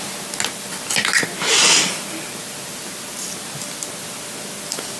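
A few sharp plastic clicks of lipstick tubes being picked through and handled, with a short rustle about two seconds in and one more click near the end.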